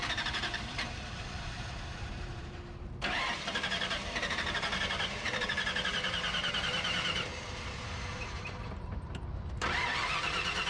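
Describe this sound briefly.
Ford pickup truck's engine running under the open hood.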